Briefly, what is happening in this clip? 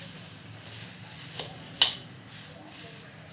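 A spatula stirring thin poha chivda in a steel kadhai: a steady scraping rustle of the dry flakes, with a few sharp clinks of the spatula against the pan.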